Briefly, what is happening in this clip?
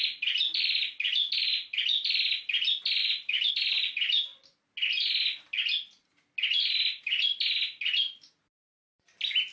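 Prinia (ciblek) singing in full voice.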